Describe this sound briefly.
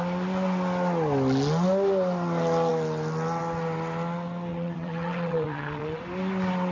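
Ferrari F430's V8 revving up and down while the car drifts in circles, with tyre squeal under the engine.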